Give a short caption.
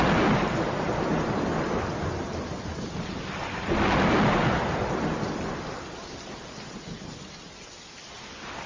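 Thunderstorm: steady rain with repeated thunder.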